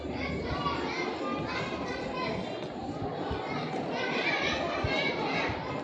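Many children's voices chattering and calling out at once, overlapping and unintelligible, swelling louder between about four and six seconds in.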